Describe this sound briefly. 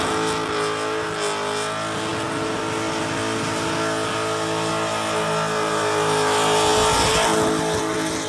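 Holden Commodore wagon's engine held at high revs through a burnout, with the rear tyres spinning and squealing on the pad.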